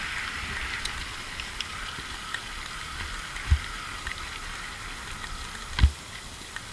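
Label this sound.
bicycle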